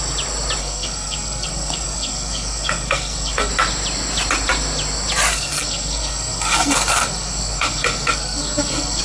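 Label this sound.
chicken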